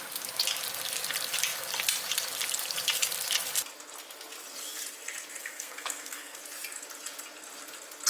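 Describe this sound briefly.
Eggs frying in oil in a small square pan on a gas burner, sizzling and crackling.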